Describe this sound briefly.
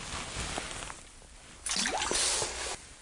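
A small walleye being let go back into the ice hole.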